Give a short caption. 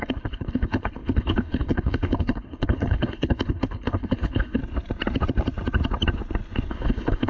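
Mountain bike rattling over a dirt trail, picked up by a handlebar-mounted camera: a dense, unbroken stream of knocks and rattles from the frame, chain and tyres on the bumps.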